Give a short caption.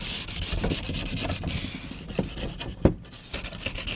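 Sandpaper rubbed by hand back and forth over a van running board's step surface in quick strokes, scuffing it rough so the tread's adhesive will bite.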